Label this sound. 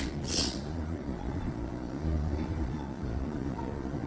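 hiss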